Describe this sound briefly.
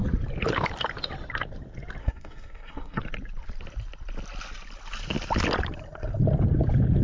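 Water gurgling and bubbling.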